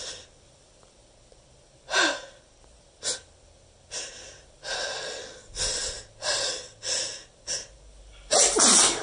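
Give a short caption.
A person's sneeze buildup: a run of short gasping breaths coming more and more often.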